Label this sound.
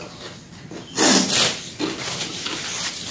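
breathing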